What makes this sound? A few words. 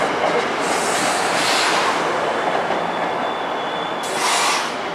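train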